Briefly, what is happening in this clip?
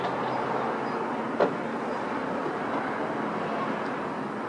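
Steady hum of distant city traffic.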